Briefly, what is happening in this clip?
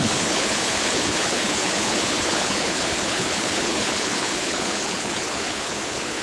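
Hurricane-force storm wind blowing through the trees, a steady noise that eases off slightly over time.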